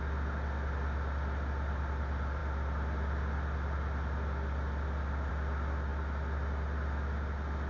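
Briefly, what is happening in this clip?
A steady, loud, low engine drone with an even hum that does not change in pitch or level.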